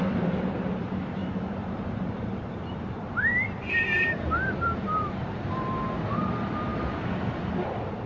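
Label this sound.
street traffic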